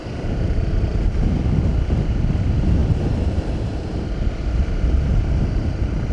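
Honda CRF250 Rally's single-cylinder engine running as the bike rides along a sealed road, mixed with heavy wind buffeting on the microphone. It gets louder about half a second in, then holds steady.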